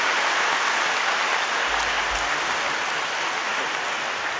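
Audience applauding, steady and slowly fading.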